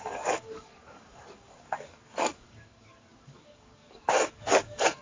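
Hairbrush bristles swishing through long hair in short strokes: a few spaced strokes, then about four quick ones near the end.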